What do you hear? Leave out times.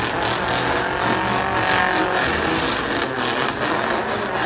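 Pickup truck's engine held at high revs while it does a tyre-smoking burnout, the pitch wavering a little up and down.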